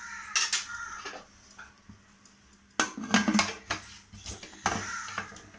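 Aluminium pressure cooker lid being set in place and locked shut: a string of metal clanks and scrapes, loudest about two and a half seconds in.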